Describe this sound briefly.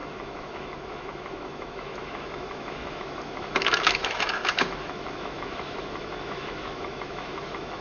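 Slide projector's fan running steadily.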